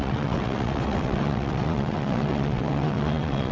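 Steady road traffic on a busy city street: car engines and tyre noise forming a continuous low rumble.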